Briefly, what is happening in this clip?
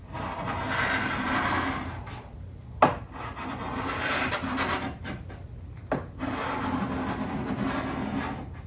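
Hand paint scraper dragged along a painted wood dresser top, lifting latex paint off the wood in curls.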